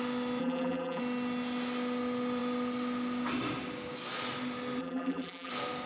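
120-ton die casting machine running: a steady whine from its hydraulic system, with short hisses about every second and a half and a clack about three and a half seconds in, where the whine briefly drops.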